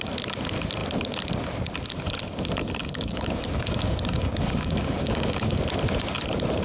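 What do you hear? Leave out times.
Wind noise and water rushing along the hulls of a Dart 16 catamaran sailing fast through chop, with spray and drops striking the camera in many small sharp ticks.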